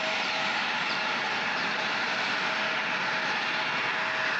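Turbofan engines of an Embraer E-jet airliner, General Electric CF34s, running steadily at ground idle: an even hiss with a constant tone through it.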